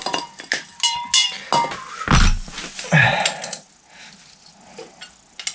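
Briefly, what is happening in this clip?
Irregular metallic clinks and clicks of a hand wrench being worked, without a ratchet, on the bolt that holds the gearbox to a Dnepr MT-11 motorcycle engine.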